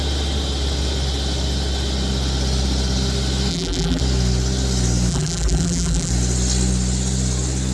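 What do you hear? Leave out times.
Truck engine running steadily under way, heard from inside the cab.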